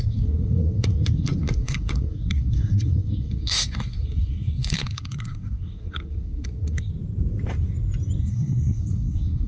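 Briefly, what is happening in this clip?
An aluminium drink can being opened by its ring pull: a quick run of light clicks as a finger works at the tab.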